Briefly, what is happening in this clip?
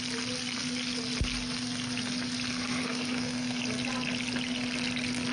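Tomato wedges frying in hot oil in a pan.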